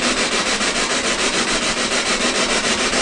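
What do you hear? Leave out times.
Steady harsh radio static from a ghost-hunting spirit box sweeping the radio band.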